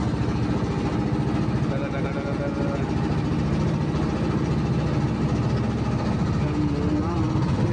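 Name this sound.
boat engine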